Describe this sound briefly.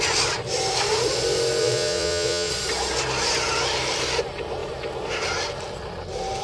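Electric motors and gearboxes of a radio-controlled Huina wheel loader whining in repeated short runs, some rising in pitch, as it drives and works its bucket. Gravel and soil crunch under the tyres and bucket.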